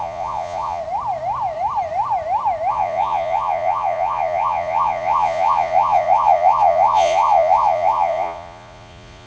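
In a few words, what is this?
siren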